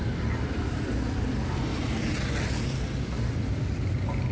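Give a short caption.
Engine and road noise from a moving vehicle in city traffic.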